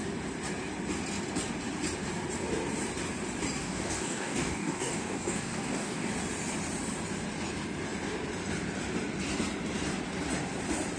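Railway tank wagons of a long freight train rolling past close by: a steady rumble of wheels on rail with repeated irregular clicks and knocks from the wheels.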